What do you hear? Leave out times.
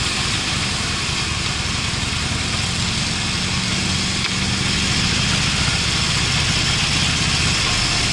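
Harley-Davidson Street Bob's V-twin engine running steadily while riding at road speed, largely covered by wind rush on the camera microphone.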